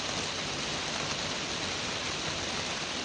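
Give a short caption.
Steady rain falling, an even, continuous hiss with no breaks or changes in loudness.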